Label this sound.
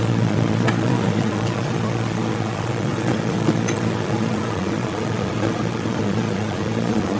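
lathe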